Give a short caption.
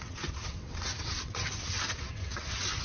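Printer-paper strips rustling and crinkling as hands gather and press them together, with a few short crackles.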